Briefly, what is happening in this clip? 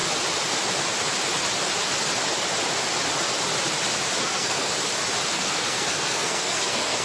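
Steady rushing of flowing water, even and unbroken.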